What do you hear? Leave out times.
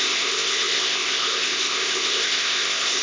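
Rotary sander-polisher fitted with a wire brush, running steadily with a constant motor tone while the brush scours a new wood beam, stripping out the softer grain to give it a weathered texture.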